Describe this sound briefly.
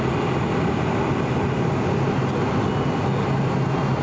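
Cabin noise inside a Boeing 747-400 on the ground.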